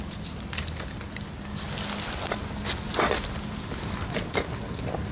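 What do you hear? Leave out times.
Small campfire of dry twigs crackling, with irregular sharp pops and snaps as sticks are handled and laid on the fire. An aluminium kettle clinks lightly as it is moved and set down by the flames.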